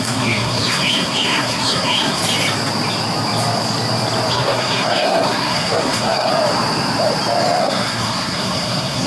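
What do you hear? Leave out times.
Birds singing at dawn, many short high chirps coming in flurries, over a steady high-pitched insect drone.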